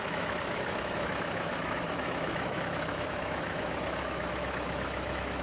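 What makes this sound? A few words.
tractor engine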